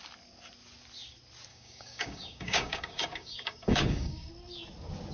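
A barn door being worked open: a run of knocks and rattles, then two loud bangs about a second apart, the second the loudest, followed by a low scraping rumble.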